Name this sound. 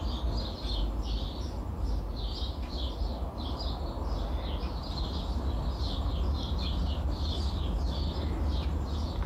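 bird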